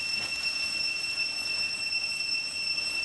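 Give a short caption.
Cicadas droning.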